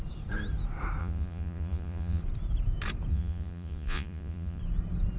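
Camera shutter clicking twice, about two and a half and three and a half seconds in, with small birds chirping and a low steady hum underneath.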